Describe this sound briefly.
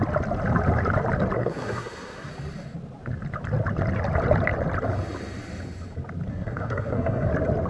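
Scuba diver breathing through a regulator underwater.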